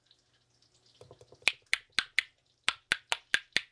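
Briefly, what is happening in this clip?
Pair of laminated wooden spoons played as a rhythm instrument: one sharp click.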